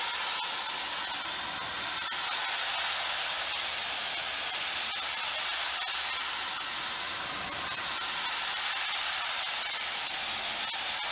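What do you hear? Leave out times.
High-pressure water jet from a hand-held washer lance blasting paint off a steel pipe, a steady, loud hiss.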